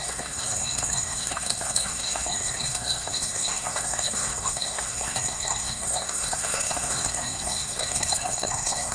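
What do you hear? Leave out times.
Water trickling and splashing steadily into a fish pond.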